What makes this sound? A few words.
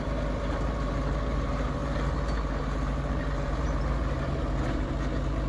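dozer engine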